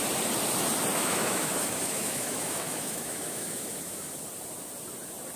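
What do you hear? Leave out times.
Ocean surf.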